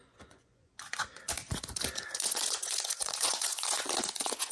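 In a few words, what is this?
foil wrapper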